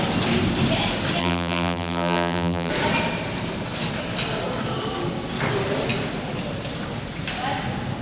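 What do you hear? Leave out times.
Hoofbeats of a pair of ponies drawing a carriage over a sand arena surface, with indistinct voices throughout.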